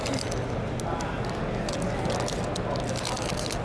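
Foil trading-card pack wrapper being torn open and crinkled by hand: a string of short, sharp crackles over a steady background hubbub.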